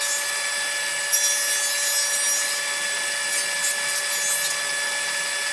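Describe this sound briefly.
Hitachi table saw ripping wooden boards: a steady motor whine under a rasping cut that swells and fades as boards are fed through.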